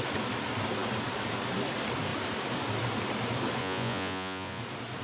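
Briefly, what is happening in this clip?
Steady rush of flowing river water, with a constant high-pitched hiss above it.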